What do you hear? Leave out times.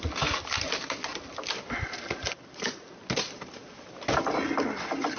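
Irregular clicks, knocks and scrapes of climbing spikes biting into black locust bark and hands gripping the trunk as a man climbs.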